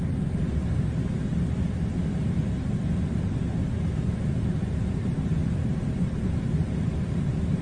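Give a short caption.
Air conditioning unit running: a steady, even low rumble that does not change.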